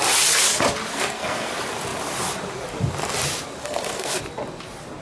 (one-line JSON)
{"title": "langenfeld, wasserskianlage - langenfeld, wasserski abgleiten", "description": "automtische wasserskianlage, nachmittags\nhier: abgleiten der ski vor dem wasser einsprung\nsoundmap nrw - sound in public spaces - in & outdoor nearfield recordings", "latitude": "51.11", "longitude": "6.91", "altitude": "42", "timezone": "GMT+1"}